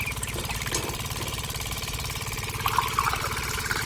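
Small engine idling steadily with a rapid, even chug, and a brief burst of higher squeaks about three seconds in.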